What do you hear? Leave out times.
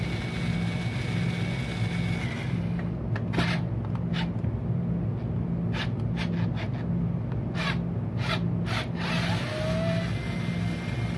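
Ryobi cordless driver running in several short bursts to back screws out of a two-stroke trimmer's engine housing, each burst a whine that rises as the motor spins up.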